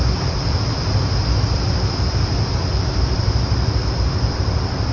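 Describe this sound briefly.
Hyster RS45-31CH reach stacker's Cummins QSL9 diesel engine idling: a steady low rumble. A thin, steady high-pitched tone runs above it.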